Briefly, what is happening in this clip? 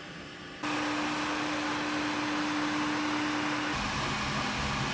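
Bambu Lab H2D 3D printer running while printing: a steady fan hiss with a steady low hum. The level jumps abruptly a few times.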